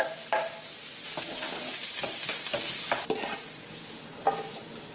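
Chopped onion and garlic sizzling in olive oil in a frying pan, a steady hiss. Several short scrapes and clicks of a knife and utensils against the cutting board and pan are heard over it.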